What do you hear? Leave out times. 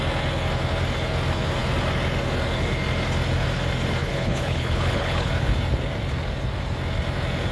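Kubota M6040 narrow tractor's four-cylinder diesel engine running steadily.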